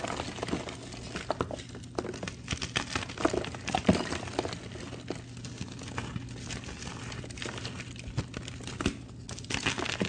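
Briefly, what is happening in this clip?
Dyed gym chalk blocks crushed and crumbled in the hands: an irregular run of dry crunches and crackles with sharper snaps as chunks break apart.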